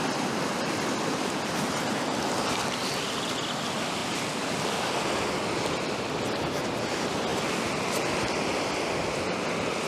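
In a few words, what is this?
river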